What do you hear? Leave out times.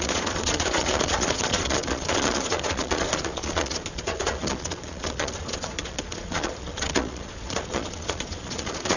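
Rain falling on a car windshield, heard from inside the car.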